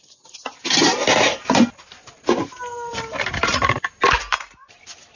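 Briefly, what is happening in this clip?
A cleaver cutting pork belly on a wooden chopping board.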